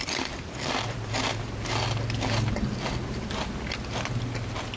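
Crunching and chewing a thin potato chip: a run of short, crisp crackles, with a low steady hum underneath for a few seconds.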